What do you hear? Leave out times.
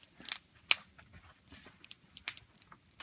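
Wood campfire crackling.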